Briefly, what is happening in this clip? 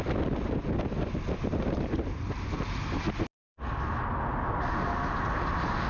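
Wind rushing and buffeting over a camera microphone held out of a moving car's window, over the car's road and engine noise.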